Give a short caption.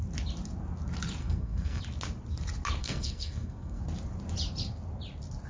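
Dry brush and dead stems rustling and crackling in irregular short snaps as they are scraped and poked with a stick, with brief high bird chirps scattered throughout.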